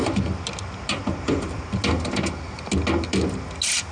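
Ratchet wrench with a 5/16 socket clicking in irregular spurts as a fitting is tightened, with a louder rasping spurt near the end.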